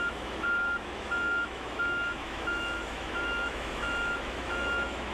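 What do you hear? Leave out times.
Bulldozer's diesel engine running.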